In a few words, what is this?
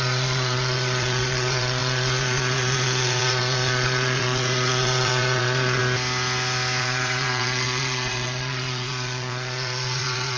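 leaf blower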